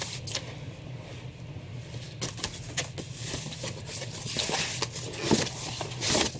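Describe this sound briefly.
A cardboard shipping carton being opened and unpacked by hand: flaps scraping and knocking, with irregular rustling and sliding as the contents are handled. A steady low hum runs underneath.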